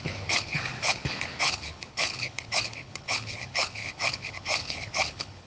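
Ferro rod scraped hard and fast with a knife, about three strikes a second, in a repeated attempt to light wood shavings that have not yet caught. The strikes stop about five and a half seconds in.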